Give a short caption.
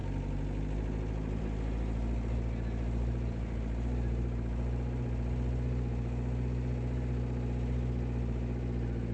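Engine of an old open-top 4x4 running under way, heard from inside the vehicle.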